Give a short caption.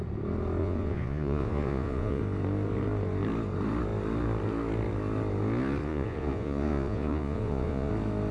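ATV engine running under throttle while being ridden through sand dunes, its pitch rising and falling with the throttle.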